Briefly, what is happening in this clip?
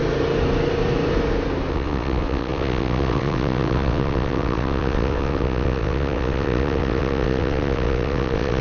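Yamaha MT-07's parallel-twin engine running at a steady cruise, its pitch rising and falling gently several times with the throttle, under wind noise from riding at speed.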